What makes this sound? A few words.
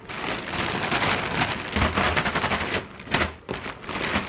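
cereal in bag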